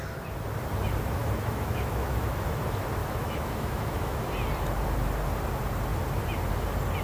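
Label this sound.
crow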